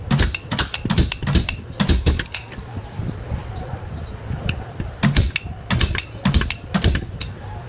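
Sharp, quick taps of a pointed panel-beating tool on the Hyundai Santa Fe's rear steel body panel, knocking out shallow dents. The taps come in short runs of several strikes, with a pause in the middle.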